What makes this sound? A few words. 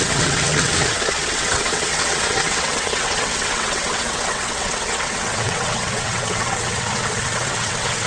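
sump pump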